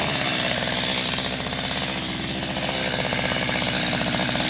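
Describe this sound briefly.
Chainsaw cutting a rough notch into a log.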